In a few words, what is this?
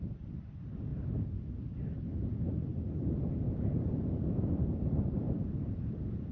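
wind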